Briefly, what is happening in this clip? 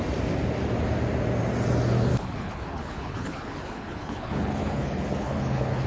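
Road traffic passing close by on a multi-lane road.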